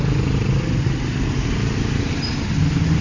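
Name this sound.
vehicle engine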